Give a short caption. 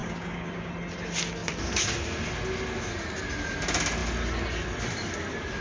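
Cabin noise inside a moving Scania Citywide CNG city bus: engine and drivetrain drone with road rumble.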